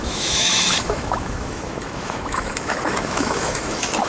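Fly line zipping through the guides and fingers as it is stripped in by hand while playing a hooked small sea trout. The hiss lasts about a second, then a few faint ticks follow.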